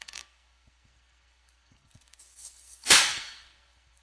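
A red latex balloon bursting with one very loud bang about three seconds in, as scissors cut near its knot, the cut meant to let it deflate quietly. A few small snips and clicks of the scissors on the rubber come before it.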